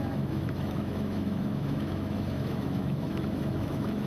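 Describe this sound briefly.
A boat's motor running steadily under way, with wind on the microphone and water rushing past.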